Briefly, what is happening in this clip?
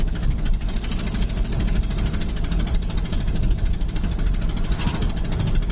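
VW Mk6 TDI common-rail four-cylinder diesel driving along on three cylinders, heard from inside the cabin. Cylinder four has its glow plug blown out of the head, so the open glow plug hole makes a fast, even, very loud pulsing over the engine note. The speaker calls it ridiculously loud.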